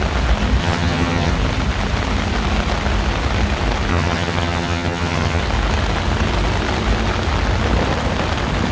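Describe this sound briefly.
Heavy downpour falling steadily: a dense, even hiss of rain with a low rumble beneath it.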